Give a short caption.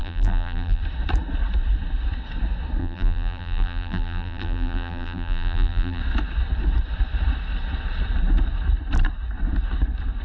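Dog sled gliding over a packed snow trail: a steady hiss and rumble of the runners, with wind buffeting the microphone and a few sharp knocks as the sled hits bumps.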